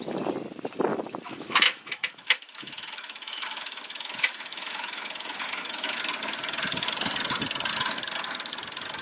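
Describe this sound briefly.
Small motorized rail dresine making a steady mechanical rattle and whir.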